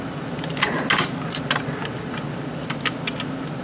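Small clicks and taps of a transforming toy figure's plastic parts being handled and pushed into place, with a quick pair of sharper clicks about a second in.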